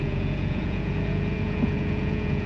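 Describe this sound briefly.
Scania N230UD Omnidekka double-decker bus heard from inside the cabin: its five-cylinder diesel engine runs steadily under the floor.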